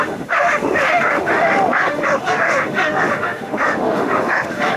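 Several hunting dogs held on leads yelping, whining and barking in rapid, overlapping calls, straining to be let loose.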